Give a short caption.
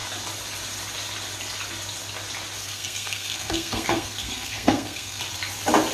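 Chopped onions sizzling in hot mustard oil in a kadai.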